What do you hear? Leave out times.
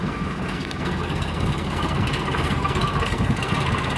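Sawmill saw and machinery running and cutting timber: a steady mechanical hum and dense sawing noise.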